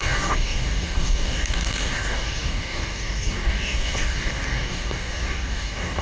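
Kitchen knife cutting through a watermelon on a wooden board: a few sharp clicks and faint crunches of the blade going through the rind.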